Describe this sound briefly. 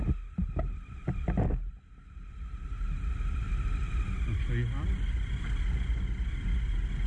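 Triumph adventure motorcycle's engine running steadily at low road speed, with wind rush on the microphone.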